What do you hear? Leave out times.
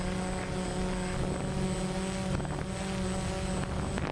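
DJI Phantom quadcopter's electric motors and propellers whining steadily, heard from the camera on board, with a few slight dips and wobbles in pitch as the rotors change speed.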